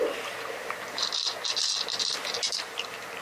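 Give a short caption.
A cat chewing dry kibble.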